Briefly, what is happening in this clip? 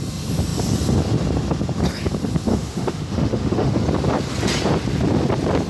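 Wind buffeting the microphone in uneven gusts on a moving two-wheeler, over the vehicle's engine and road noise.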